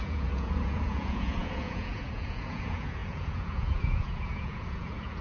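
Steady low outdoor rumble, with a few faint, short high-pitched chirps.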